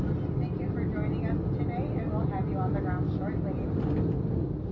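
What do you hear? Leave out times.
Airbus A321 cabin noise in flight: a steady drone of engines and airflow.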